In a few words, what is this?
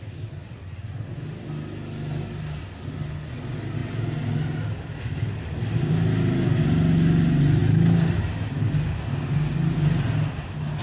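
vehicle engine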